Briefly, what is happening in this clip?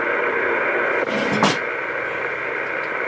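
Steady static hiss from the speaker of a Uniden Bearcat 980 CB radio, the channel held open by an incoming AM signal, with a couple of faint clicks.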